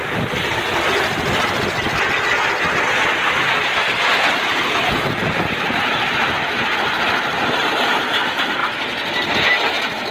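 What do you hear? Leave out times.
Tractor-powered chaff cutter running loud and steady under load as dry stalks are fed in, its blades chopping them and its blower throwing out the cut fodder, with the tractor's engine running underneath.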